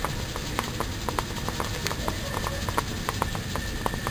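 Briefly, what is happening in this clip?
Water heating in a corked glass test tube over a small gas burner flame.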